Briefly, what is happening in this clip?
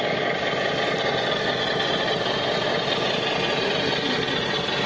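Scale RC 8x8 trial truck crawling over rocks, giving a steady engine-like running sound with faint whining tones that drift slowly in pitch.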